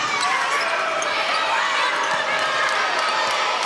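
Basketball being dribbled on a hardwood court, short bounces over the steady murmur of an arena crowd.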